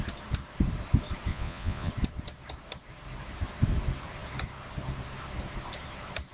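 Computer keyboard being typed on: a quick run of repeated Enter-key presses, then shorter clusters of keystrokes as commands are entered, over a steady fan hum.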